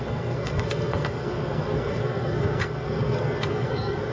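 Steady fan-like hum from the powered workbench equipment, with a few faint light clicks and a brief, faint high beep about four seconds in.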